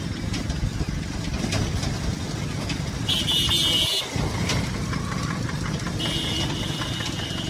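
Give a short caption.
Motorcycle engine running steadily while it tows a broken-down motorcycle on a rope, heard from the towed bike along with road noise. Brief high-pitched sounds come and go several times.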